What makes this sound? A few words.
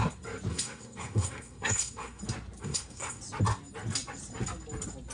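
dog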